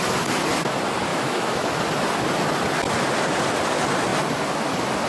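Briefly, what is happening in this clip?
Shallow rocky stream running steadily, an even rushing of water.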